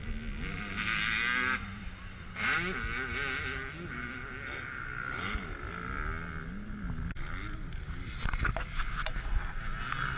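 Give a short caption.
Motocross dirt bikes on the track, their engines revving up and falling away in waves as the riders accelerate and ease off.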